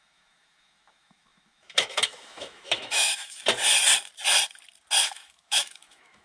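Handling noise: a run of about eight short, loud rustling and rubbing scrapes starting about one and a half seconds in, as a person moves and takes up a saucepan from a portable gas camping stove.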